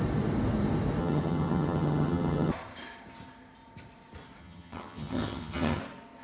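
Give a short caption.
MIG welding on a steel beam.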